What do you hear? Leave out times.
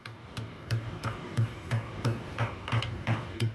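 Pestle pounding chopped fresh ginger in a white stone mortar.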